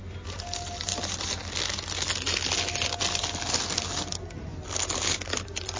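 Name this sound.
crinkling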